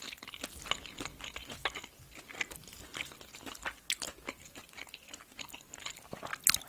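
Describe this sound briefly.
Close-miked chewing of shrimp fried rice, with wet mouth sounds and light clicks of a fork scooping from the pineapple shell.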